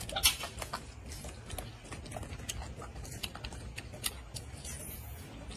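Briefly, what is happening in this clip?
A young golden snub-nosed monkey chewing and smacking on a piece of soft fruit close to the microphone: irregular small clicks and smacks, over a low steady rumble.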